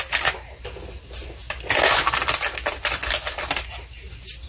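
Fingers crumbling and scattering a dry oat crumble topping in a parchment-lined baking dish: irregular quick clicks and rustles, with a denser burst about two seconds in.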